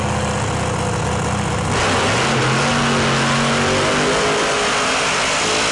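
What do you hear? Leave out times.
Supercharged Pro Mod drag car's V8 running loud.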